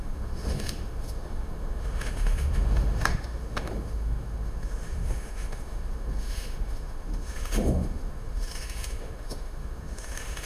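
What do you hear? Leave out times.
Whittling knife slicing shavings from a jelutong block: a run of short, irregular cuts and scrapes.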